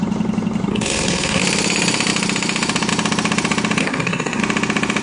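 Ingersoll Rand 135MAX .401-shank pneumatic air hammer firing against a steel test fixture with its trigger feathered. It starts softly, then about a second in it breaks into a fast, even stream of blows that keeps going steadily.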